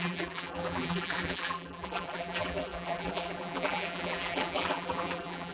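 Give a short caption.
Cleaned blue crabs being handled and dropped into an aluminium CanCooker pot: irregular clicks and knocks of shell on shell and on metal.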